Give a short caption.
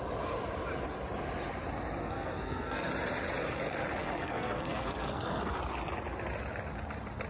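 Town street ambience with passing traffic.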